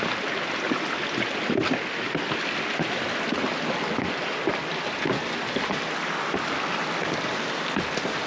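Footsteps on a rocky trail, about one and a half steps a second, over a steady hiss of running water.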